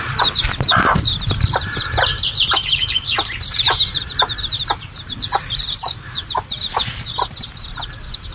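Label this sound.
chicken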